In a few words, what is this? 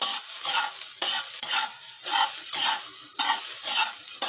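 stir-frying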